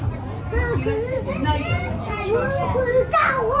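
Children's voices chattering and calling out, with one child shouting loudly in Mandarin near the end.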